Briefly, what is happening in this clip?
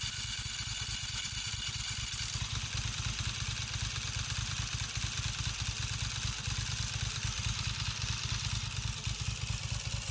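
Ducati motorcycle engine being started.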